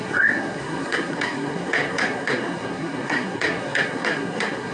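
Pen tip clicking against an interactive whiteboard while writing: about ten sharp, irregular taps, with a short squeak about half a second in.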